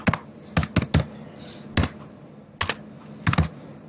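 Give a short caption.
Typing on a computer keyboard.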